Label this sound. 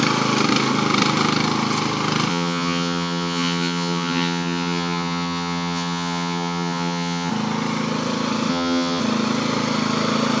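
lawn tractor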